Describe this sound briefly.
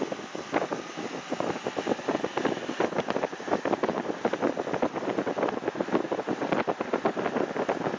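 Wind buffeting the microphone over steady road noise from a car being driven, the gusts coming as irregular thumps and rushes.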